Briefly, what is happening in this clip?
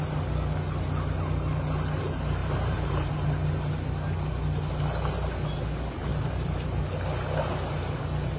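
Twin Mercury Verado V12 outboard engines running at low speed, a steady low hum, over a haze of water and wind noise.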